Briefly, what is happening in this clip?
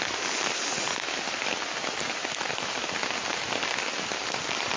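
Steady rain falling on palm fronds and grass: an even hiss with many individual drops tapping through it.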